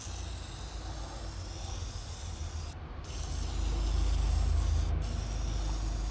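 Aerosol cleaner spraying onto engine parts in long hissing bursts, with two short breaks, about two and a half and five seconds in.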